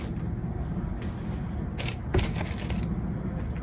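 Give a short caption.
Metal kitchen tongs clicking and scraping, with paper towels rustling, as fried fish fillets are picked up and set down on tortillas: a few brief, scattered handling noises with quiet between them.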